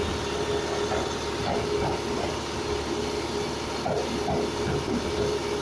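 Flatbed recovery truck running with a steady whine from its winch as it pulls a damaged hatchback up the tilted bed. Short squeaks come about one and a half seconds in, and two louder ones come around four and four and a half seconds in.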